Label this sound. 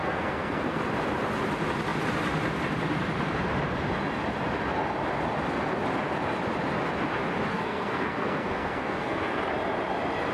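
freight train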